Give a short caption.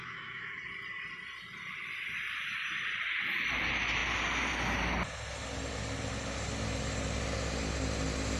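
Trucks and cars passing on a road, engines pulling at full throttle.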